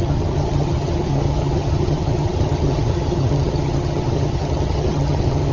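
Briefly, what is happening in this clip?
Steady low rumble with a faint hum: room background noise. No separate scrubbing strokes stand out over it.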